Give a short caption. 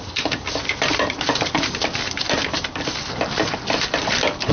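Irregular light metallic clicks and taps of steel nuts and a socket tool being worked onto the studs of a Stuart P10b steam engine's cylinder cover.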